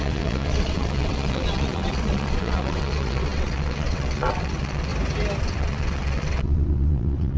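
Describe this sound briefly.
Low engine and road rumble of a moving vehicle, changing character several times.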